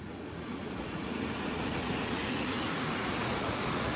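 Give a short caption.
Freight train hauled by an EU07 electric locomotive approaching and passing close by.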